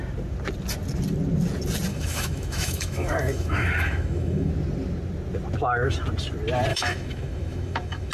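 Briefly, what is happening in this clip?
Steel tire irons clinking and knocking against a steel tractor wheel rim in irregular sharp metallic strikes, as the tight bead of an old rear tractor tire is pried off the rim.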